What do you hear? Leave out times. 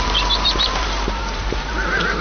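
Steady rain hiss that slowly fades away.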